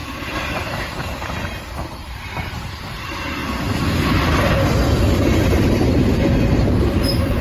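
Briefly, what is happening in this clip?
Double-stack intermodal freight train's container well cars rolling past, their wheels rumbling and clattering on the rails.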